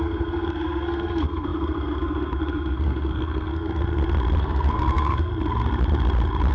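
Yamaha motorcycle engine running as the bike rides along, picked up by an action camera mounted low beside the front wheel: a steady engine tone over a heavy low rumble.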